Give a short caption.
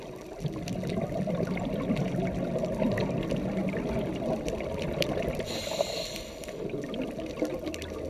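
Scuba divers' exhaled bubbles gurgling and crackling underwater, heard through an underwater camera housing.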